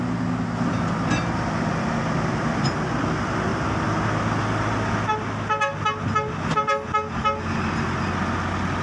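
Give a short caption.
Diesel engines of a dump truck and a wheeled excavator running.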